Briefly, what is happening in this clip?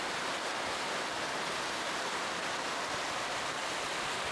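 Small sea waves breaking and washing up over sand: a steady rush of surf.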